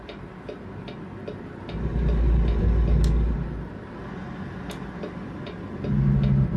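A truck's turn-signal flasher clicking steadily, about two and a half clicks a second, inside the cab, over the low rumble of the truck's engine, which swells twice.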